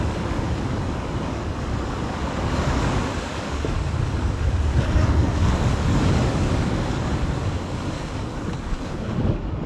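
Rushing noise of wind buffeting the microphone over waves, swelling about two and a half seconds in and again around the middle.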